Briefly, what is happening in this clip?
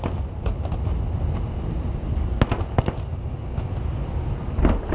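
Japanese aerial firework shells bursting.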